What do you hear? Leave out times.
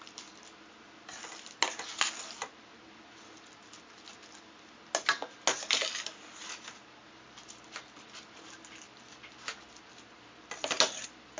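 Metal potato masher scraping and knocking against stainless steel bowls as mashed sweet potato is scooped from one bowl into another.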